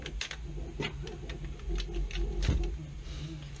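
Parts of a 3D-printed Caliburn foam blaster clicking and knocking as it is handled and put back together, with one sharper click about two and a half seconds in.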